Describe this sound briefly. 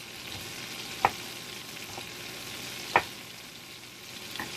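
Butter sizzling and bubbling steadily in a frying pan, with a few sharp knocks from knife work on the cutting board.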